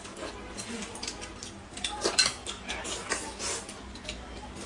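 Eating sounds: chopsticks clicking against china plates and a soup bowl, with noodles being slurped in a few short, louder sucks.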